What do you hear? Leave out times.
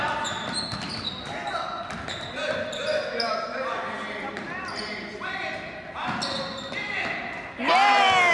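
Basketball dribbling and bouncing on a hardwood gym floor during play, with scattered voices of players and spectators, all echoing in a large gym.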